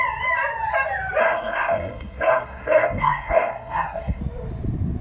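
Several dogs howling and yipping together in overlapping calls, one long howl falling slowly in pitch through the first half; low rumbles come and go in the second half.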